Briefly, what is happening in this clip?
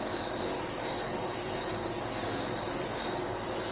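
Monarch lathe running, a steady mechanical whir with a steady high whine over it. A few sharp clicks come through as its control levers are worked.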